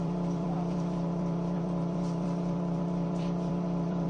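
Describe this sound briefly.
BMC Procity city bus, Cummins ISB 6.7 engine with its cooling fans switched on, giving a steady hum at idle.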